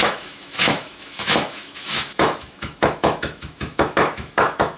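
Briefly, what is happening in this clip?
Cleaver chopping fresh green herbs on a wooden cutting board: four slow, spaced strokes.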